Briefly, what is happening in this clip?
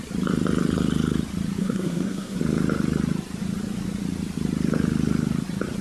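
A British Shorthair kitten purring softly and continuously.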